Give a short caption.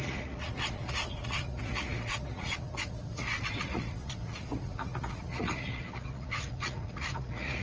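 Paper towel rubbing against a brake caliper piston and bore as brake dust is wiped off, a scratchy rubbing that comes and goes, with scattered light clicks and taps on the metal. A low steady hum runs underneath.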